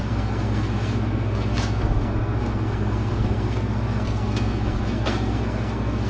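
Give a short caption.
Bubble wrap rustling and crackling as it is pulled open by hand, with a few sharp crackles standing out, over a steady low hum.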